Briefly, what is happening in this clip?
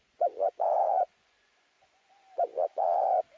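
Spotted dove cooing.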